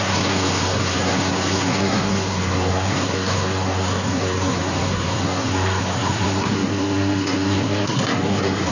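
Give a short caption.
Caterpillar high-reach demolition excavator running with a steady engine hum and a hydraulic whine that comes and goes, while brick masonry crashes and crumbles in several bursts as the boom tears into the building's wall.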